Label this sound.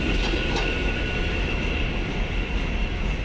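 train horn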